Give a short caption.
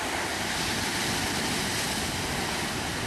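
Heavy surf breaking against black lava rocks.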